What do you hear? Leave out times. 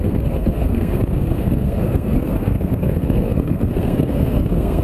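Smart Fourtwo with its roof open driving at a steady cruising speed: a loud, steady rush of wind and road noise with the small car's running mixed in.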